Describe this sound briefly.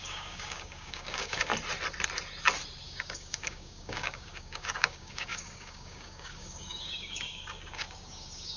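Pliers twisting tie wire around a bamboo rail and wooden stake: short clicks and scraping.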